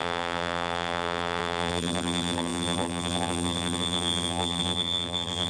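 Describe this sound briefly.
Heavy tracked excavators' diesel engines running steadily.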